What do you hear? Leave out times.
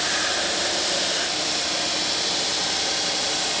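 Belt grinder with its abrasive belt running and sanding a hickory axe handle.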